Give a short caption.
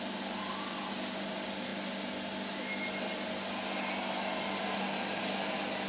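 Cinema film projector and its platter system running, with the lamphouse fan.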